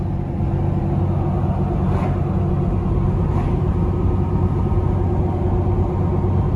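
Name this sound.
diesel truck engine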